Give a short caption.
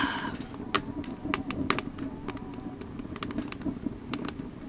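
Wood-burning stove fire crackling, with scattered sharp pops and clicks over a steady low hum.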